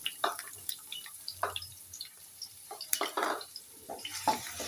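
Chopped onions sizzling in hot cooking oil in a frying pan, with scattered crackles and pops over a faint hiss, and one sharp click about two and a half seconds in.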